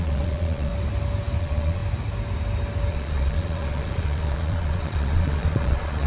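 Passenger train coaches rolling slowly past on the rails: a steady low rumble of wheels on track, with a faint steady whine that fades out near the end.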